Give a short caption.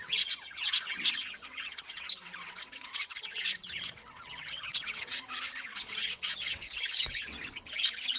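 A flock of budgerigars chattering, chirping and squawking all at once in a dense, continuous mix of short calls.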